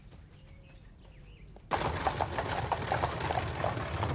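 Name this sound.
horse carriage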